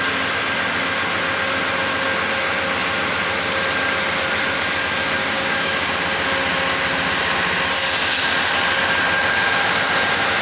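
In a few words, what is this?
diesel locomotive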